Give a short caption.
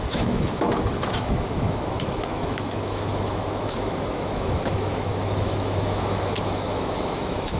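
Bypass secateurs snipping through cauliflower leaves and stalks, with the crackle and rustle of the stiff leaves being handled and pulled away. Sharp clicks are scattered throughout over a steady low hum.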